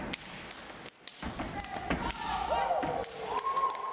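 Step team stepping: sharp foot stomps and hand claps struck in a quick pattern on a stage. In the second half a voice calls out a long, sustained note over the beats.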